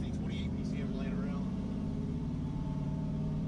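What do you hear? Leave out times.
Cammed 5.3 L V8 (BTR Stage 4 truck cam, headers) of an LS-swapped pickup running under way, heard from inside the cab, its pitch changing several times as it drives and shifts through the 4L80E's gears.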